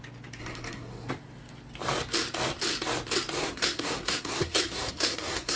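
Tupperware pull-cord chopper chopping cucumber: a single knock a little over a second in, then from about two seconds in a fast run of cord-pull whirring strokes, about five a second.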